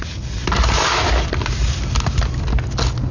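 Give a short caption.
Hands crumbling, squeezing and stirring a crumbly sand-and-clay mixture in a plastic basin.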